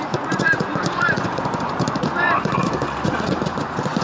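Footballs being kicked in a quick passing drill on a grass pitch: an irregular run of dull thuds from foot striking ball, a few every second, mixed with footsteps.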